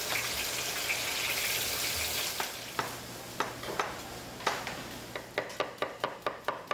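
Food sizzling in hot oil, then a knife chopping on a cutting board, the strokes coming quicker and regular, about three to four a second, from about five seconds in.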